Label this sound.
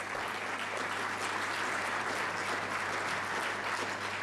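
applause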